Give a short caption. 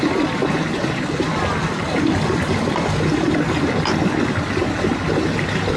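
Steady trickling of running water.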